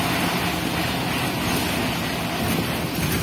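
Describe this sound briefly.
Wind rushing over the microphone at a moving vehicle's open window, over a steady drone of engine and road noise.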